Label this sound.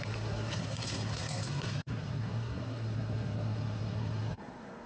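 keys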